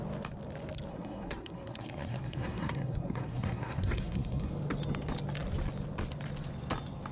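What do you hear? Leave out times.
Ice climbing on lead: repeated sharp strikes and knocks of ice tools and crampons on ice, with metal gear clinking, over a low steady hum.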